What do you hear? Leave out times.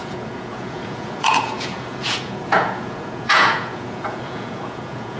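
Steel parts clinking and knocking against a cast-iron bench vise as a workpiece and a hand tap in a tap wrench are set up: four sharp metallic clanks with brief ringing.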